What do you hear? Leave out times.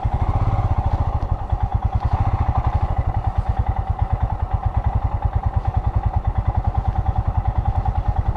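Royal Enfield Himalayan's single-cylinder engine running at low revs with a steady, even beat.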